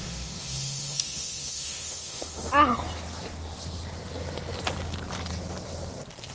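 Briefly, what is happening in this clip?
Wood fire burning in a steel fire pit, hissing with a few sharp crackles, over a low steady hum.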